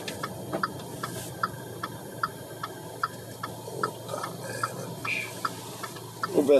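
Car turn-signal indicator clicking steadily inside the cabin, about three clicks a second, over low engine and road hum.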